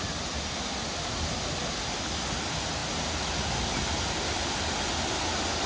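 Steady rush of water from a waterfall, growing slowly louder.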